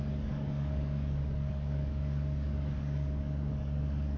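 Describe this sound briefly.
Bass boat's outboard motor running steadily at speed, with a constant low drone and hull and water noise.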